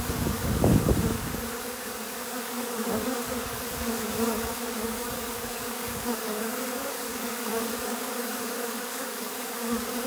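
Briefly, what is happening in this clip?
A dense crowd of honeybees buzzing at a feeder: a steady, low-pitched hum of many wings.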